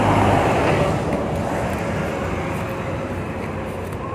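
Volvo B9TL double-decker bus, its six-cylinder diesel engine and tyres, passing close by and pulling away. The sound is loudest about half a second in and then fades steadily as the bus draws off.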